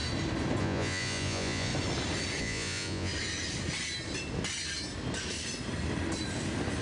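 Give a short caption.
Norfolk Southern freight train led by two GE Dash 9-44CW diesel locomotives: the lead unit's horn sounds in several blasts.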